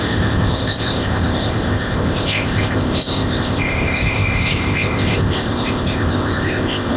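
Open-air background noise with birds chirping now and then: two quick rising chirps, about a half and two and a half seconds in, and a short held whistle near the middle.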